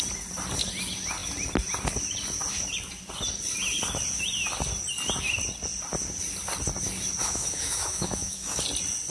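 Footsteps walking at an even pace outdoors, with small birds chirping and a steady high-pitched insect-like whine behind them. A single sharp knock about one and a half seconds in is the loudest sound.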